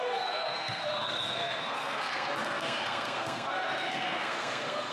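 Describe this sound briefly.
Busy indoor volleyball hall: many voices of players and spectators calling and shouting, with sharp smacks of volleyballs being hit and bouncing, and short high squeaks of sneakers on the court floor, all echoing in a large room.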